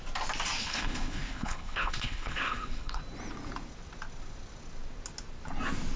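A few faint, irregular key presses and clicks on a Logitech computer keyboard.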